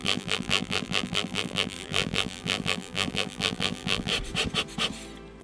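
Dried cow dung crumbled and rubbed apart by hand over a bee smoker: a dry, rhythmic rasping at about five strokes a second that stops about five seconds in.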